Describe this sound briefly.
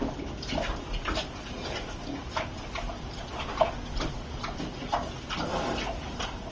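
Pot-bellied pigs eating from metal feed bowls: irregular, open-mouthed smacking and clicking chews, a few of them a little louder.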